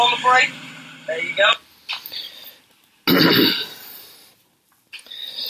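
Voices on a phone recording inside a school bus over the steady low hum of the bus's idling engine, both cutting off suddenly about one and a half seconds in. About three and a half seconds in, a man gives a short throat-clear.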